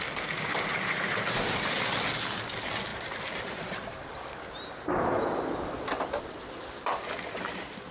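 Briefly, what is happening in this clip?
Electric drive and arm motors of a Remotec bomb-disposal robot whirring in intermittent spells as it drives and moves its manipulator.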